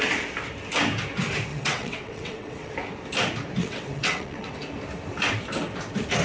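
Plastic covers and latches of a Ricoh MP 5002 photocopier being handled, giving about six sharp clicks and knocks spread over several seconds.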